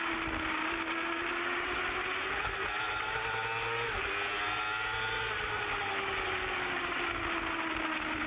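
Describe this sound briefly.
Race superbike engine heard from an onboard camera at racing speed, its pitch rising and falling slowly through the corners with a few sudden short dips at gear changes, over a steady rush of wind.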